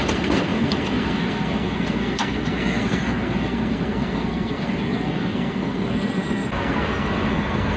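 Steady rush of river water pouring over a weir, with a few sharp clatters of falling debris in the first half second as a blast plume settles.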